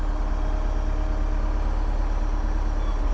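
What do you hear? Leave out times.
Wheel loader's diesel engine running, heard from inside the cab.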